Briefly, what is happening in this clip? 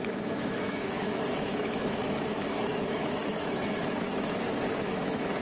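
Helicopter hovering close by, running steadily with a high whine over its rotor noise.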